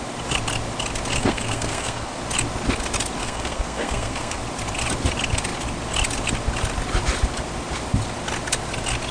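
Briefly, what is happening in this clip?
Typing on a computer keyboard: irregular runs of keystrokes with short pauses between them, over a low steady hum.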